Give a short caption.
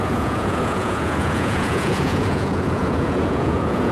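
Freight train of steel tank cars rolling past close by.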